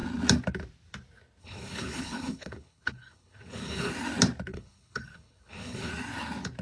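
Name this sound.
knife sharpening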